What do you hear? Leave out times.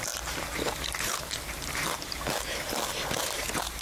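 Chewing and crunching of quail eaten bones and all: many sharp, irregular crunches, with a steady low rumble underneath.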